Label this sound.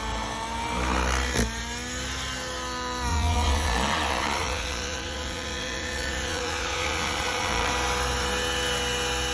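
RC helicopter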